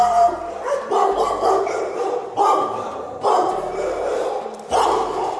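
Shelter dogs barking repeatedly in the kennel runs, with a loud bark coming roughly every second to second and a half.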